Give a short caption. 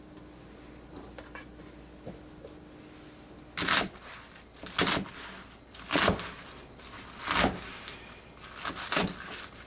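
Kitchen food preparation: irregular knocks and clatter of kitchenware and utensils.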